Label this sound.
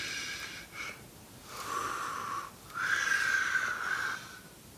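breathing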